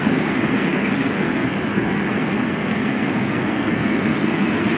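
Steady rushing noise of a hydra mobile crane's diesel engine running while it holds and positions a man-basket.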